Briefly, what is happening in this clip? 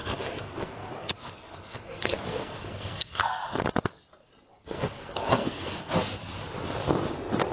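Close-miked crunching and chewing of a block of ice, with many sharp cracks and crackles as it breaks between the teeth.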